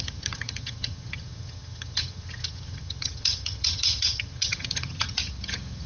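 Scattered light clicks and small handling noises from a Shimano BR-R451 rim-brake caliper being turned over and worked in the hands, most of them between about three and four and a half seconds in. A steady low hum sits underneath.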